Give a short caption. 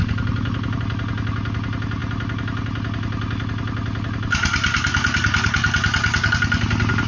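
Single-cylinder diesel engine of a two-wheel walking tractor chugging while it pulls a loaded trailer.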